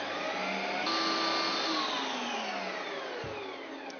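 Ninja Creami ice cream maker running its Smoothie Bowl programme, its motor and spinning blade whirring as they work through a frozen pint of smoothie-bowl mix. The whine jumps louder about a second in, then its pitch slowly falls.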